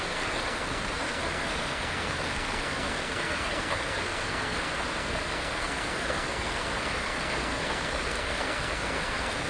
Linquan Lane, Taipei - the streams